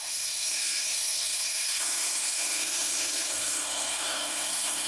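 Power woodworking tools working oak: a belt sander first, then, after a sudden change about two seconds in, a power saw running and cutting, its motor hum sinking slowly in pitch.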